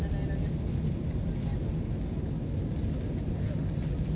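Steady cabin noise of an Airbus A320-214 climbing after takeoff, heard from a window seat: its CFM56-5B engines and the airflow make an even, low-pitched noise that does not change.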